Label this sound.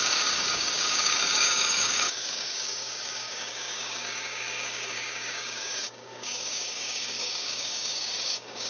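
belt grinder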